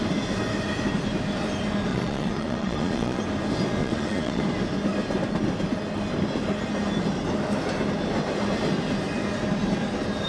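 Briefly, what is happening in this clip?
BNSF freight train rolling past at close range: a loud, steady rumble and clatter of steel wheels on the rails, with a low steady tone underneath.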